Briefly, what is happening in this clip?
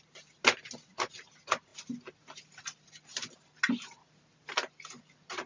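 Hands squeezing and kneading fluffy slime made from clear slime and shaving foam, giving a quick run of sticky clicks and pops.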